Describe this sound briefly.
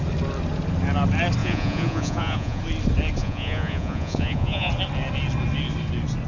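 A steady low engine drone, with indistinct voices talking faintly underneath it.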